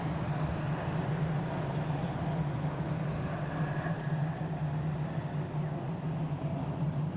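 Electric passenger train running past: a steady rumble with a strong low hum.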